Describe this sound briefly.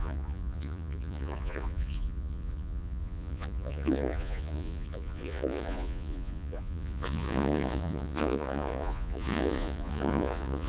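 Kayak paddle strokes dipping and splashing in river water, irregular and uneven, over a steady low rumble of wind on the microphone.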